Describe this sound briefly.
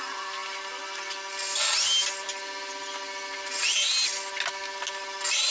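Corded electric drill run in three short bursts against the ceiling board.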